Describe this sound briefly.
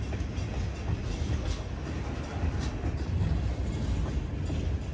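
Freight train of centerbeam flatcars loaded with lumber rolling past: a steady heavy rumble of steel wheels on the rails.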